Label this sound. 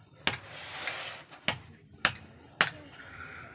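knocks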